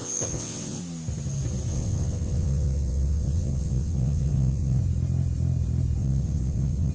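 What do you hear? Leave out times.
Mazda RX-7's twin-rotor rotary engine revved repeatedly through a loud aftermarket exhaust, about eight quick blips, each rising and falling in pitch.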